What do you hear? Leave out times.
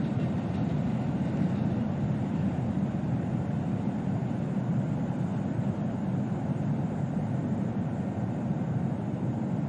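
Steady low rumble and hum of a red Meitetsu commuter train standing at the platform, its equipment running.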